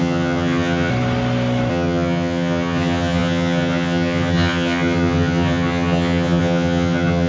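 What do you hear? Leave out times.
Handheld leaf blower blasting dust and dry grass off a tractor and bush hog deck.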